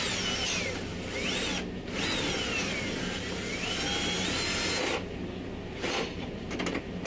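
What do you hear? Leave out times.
Cordless drill-driver spinning screws on a car door's window regulator mounting, in several pulls of the trigger.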